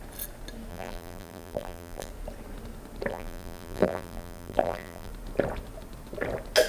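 A man gulping water from a glass, a run of soft, quick swallows about every three-quarters of a second through the second half, picked up close by a chest-clipped microphone.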